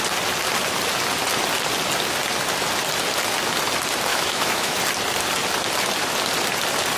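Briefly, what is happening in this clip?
Steady rain falling on a hard surface, an even hiss dotted with many separate drop hits.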